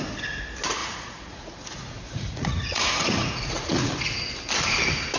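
Badminton rally: sharp racket strikes on the shuttlecock every second or two, with players' footfalls and brief shoe squeaks on the court floor between the hits.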